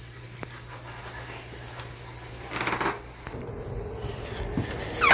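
A steady low hum that stops about halfway through, then near the end a door hinge squeaking briefly as a door swings open, its pitch rising and falling.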